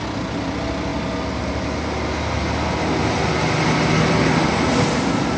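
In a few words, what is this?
vehicle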